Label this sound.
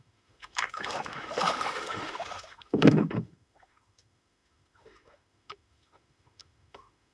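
boat splashing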